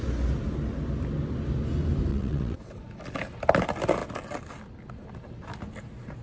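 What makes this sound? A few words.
snack wrapper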